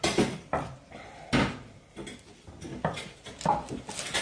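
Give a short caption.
A kitchen knife chopping iceberg lettuce on a round wooden chopping board: irregular knocks of the blade on the wood.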